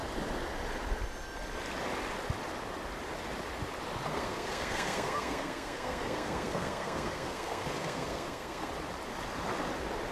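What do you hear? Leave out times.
Small sea waves washing and lapping, with wind on the microphone.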